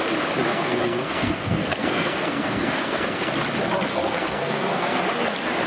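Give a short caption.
Pool water churning and splashing steadily as two elephants roll and play in it.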